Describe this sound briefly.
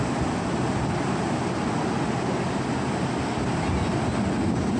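Steady wash of distant surf breaking on a sandy beach, with wind buffeting the microphone.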